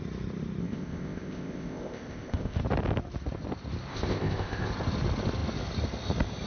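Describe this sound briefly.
Motorcycles riding along a wet road, their engines running under a loud rushing noise of wind and road on the moving bike's microphone.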